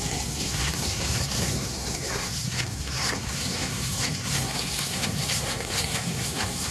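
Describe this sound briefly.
A long-handled floor brush scrubbing a wet, soapy thick carpet, a steady wet swishing and fizzing hiss.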